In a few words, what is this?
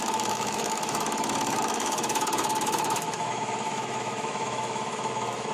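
power hammer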